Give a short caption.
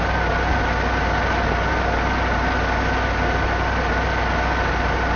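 Steady hiss and low hum of an old 16mm optical film soundtrack, with a faint steady high whine and no distinct event.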